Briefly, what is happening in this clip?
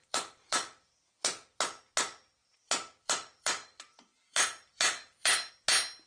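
Hand hammer striking a red-hot square bar on an anvil, knocking the sharp corners off the bar's end.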